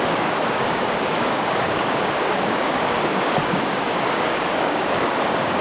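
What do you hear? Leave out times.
Mountain river water rushing steadily and continuously.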